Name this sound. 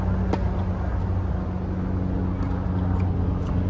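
traffic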